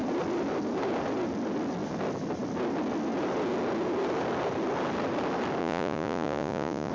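Wind buffeting the microphone, loud and continuous, over the steady diesel running of hydraulic excavators digging and moving dirt.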